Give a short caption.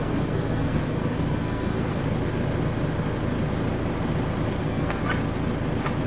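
John Deere tractor's diesel engine running steadily just after starting, with a few faint clicks.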